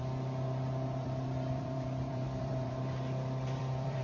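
Motorboat engine running steadily at cruising speed: a constant low drone that does not change pitch, with water rushing from the wake.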